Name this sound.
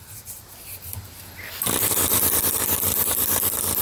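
engine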